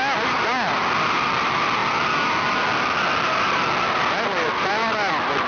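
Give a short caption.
Gymnasium crowd chatter and noise at a basketball game, with basketball shoes squeaking on the hardwood court.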